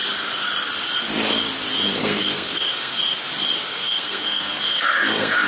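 Forest ambience: crickets chirping in a steady, even pulse of about two chirps a second over a constant high insect drone. Twice, about a second in and again near the end, a brief lower-pitched animal sound rises over it.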